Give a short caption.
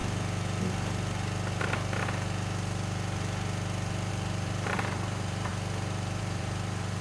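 Ride-on lawn mower engine running at a steady speed, with a few brief sharp clicks.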